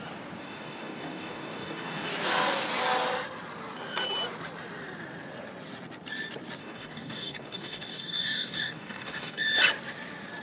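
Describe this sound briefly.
Traxxas E-Revo brushless RC monster truck driving on asphalt.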